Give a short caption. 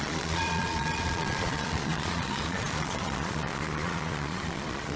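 Road traffic: cars driving over the level crossing with a steady hum of engines and tyres.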